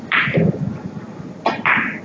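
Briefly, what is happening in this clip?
Pool balls clacking.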